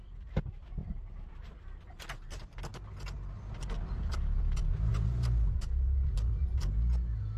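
Sharp metallic clicks and clinks of hand tools working on the metal parts of a Tecumseh engine being taken apart, over a low rumble that swells about four seconds in.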